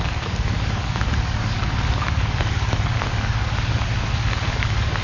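Freezing rain falling steadily, a constant patter with many scattered sharp ticks of drops, over a steady low hum.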